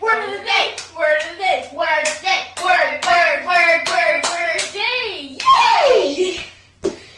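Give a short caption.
Two girls chanting a hand-clapping rhyme together while their palms clap in a quick rhythm.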